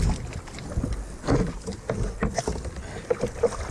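Choppy water sloshing and slapping against the hull of a plastic sit-on-top fishing kayak, with irregular knocks and thumps on the boat.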